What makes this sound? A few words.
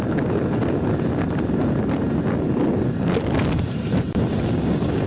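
wind noise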